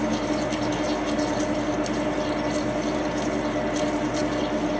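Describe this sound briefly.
Metal lathe running steadily while a boring bar cuts inside the spinning workpiece under flood coolant: a constant machine hum over a hiss, with scattered light clicks.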